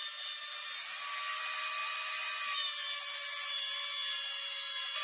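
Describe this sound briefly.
Benchtop thickness planer running and planing poplar boards, a loud steady mechanical whine.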